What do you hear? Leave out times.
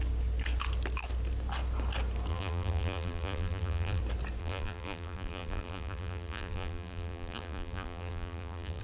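Close-miked chewing and biting of browned macaroni eaten from a metal spoon.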